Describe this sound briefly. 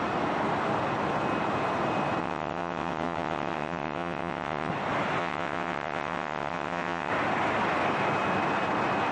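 Steady traffic noise from a busy multi-level elevated expressway, a continuous wash of tyre and engine sound from many vehicles, with no sirens.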